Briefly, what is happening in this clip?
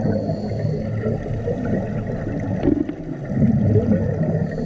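Scuba diver breathing underwater through a regulator.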